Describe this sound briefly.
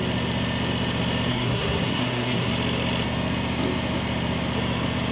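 Portable bandsaw mill's engine running steadily, with scattered sharp clanks and knocks from the saw head.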